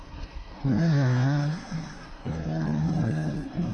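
A dog snoring in its sleep while lying on its back: two long, pitched snores, the first about a second in and the second from about two and a half seconds.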